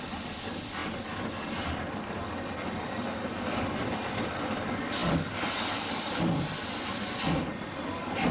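Deutsche Reichsbahn class 50 2-10-0 steam locomotive with a steady hiss of steam. From about halfway through it gets under way with slow exhaust chuffs about once a second.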